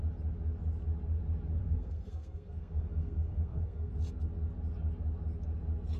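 Steady low rumble of a car engine running, with faint clicks about two and four seconds in.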